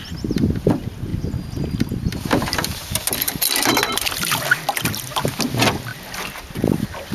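A large northern pike thrashing in a landing net beside an aluminium boat. Water splashes, and the net and fish knock against the hull in a busy, irregular run of splashes and knocks from about two seconds in.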